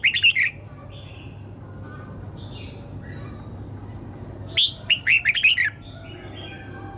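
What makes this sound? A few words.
bulbul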